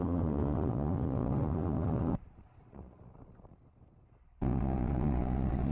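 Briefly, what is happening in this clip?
John Deere 4240 diesel tractor and John Deere 300 pull-type corn picker running steadily while picking ear corn.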